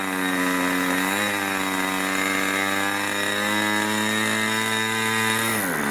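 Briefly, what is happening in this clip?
Irvine 40 MkII two-stroke glow engine running flat out with its propeller.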